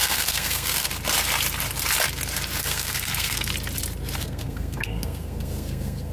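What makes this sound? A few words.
eating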